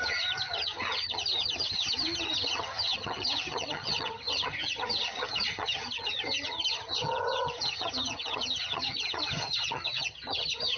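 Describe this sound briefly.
A flock of young chickens clucking as they feed, over a constant stream of quick high chirps.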